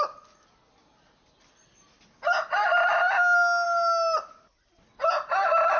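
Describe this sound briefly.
Roosters crowing.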